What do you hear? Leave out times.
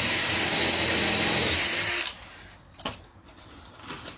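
Cordless drill with a twist bit drilling a pilot hole into the edge of plywood for a drywall screw: two brief spins.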